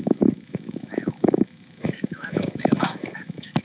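Indistinct, broken-up talking with short low thumps between words. A single sharp click comes about three-quarters of the way through.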